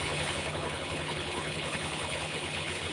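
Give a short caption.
Large band sawmill running and cutting lengthwise through a wide, flat trembesi (rain tree) log: a steady, even machine hum.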